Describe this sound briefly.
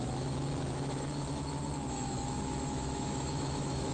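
Tricopter's motors and propellers droning loudly in flight.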